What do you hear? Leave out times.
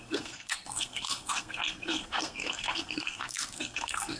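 Close-miked eating sounds.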